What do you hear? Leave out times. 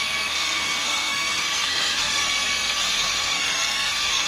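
DeWalt-branded cordless brushless drill running steadily with a high motor whine, its 6 mm bit drilling through steel angle iron.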